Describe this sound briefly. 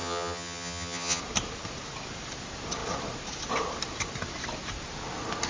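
Small, irregular metallic clicks and ticks of screws being picked up, set and turned into the aluminium top rail of a Browning Buck Mark Contour pistol, with soft handling scrapes between.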